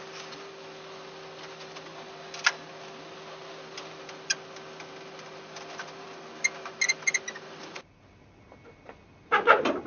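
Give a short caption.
Scattered light metallic clicks and clinks of nuts, washers and hand tools as bolts are fitted through a truck's rear fender, over a steady faint hum.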